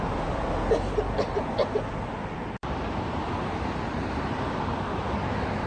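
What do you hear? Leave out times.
Steady road traffic noise from cars on a street.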